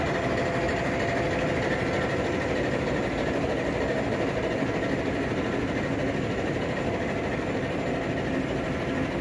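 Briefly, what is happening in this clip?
A GE U18C diesel-electric locomotive's V8 7FDL diesel engine idling steadily, heard close alongside, with a few faint steady tones over the rumble.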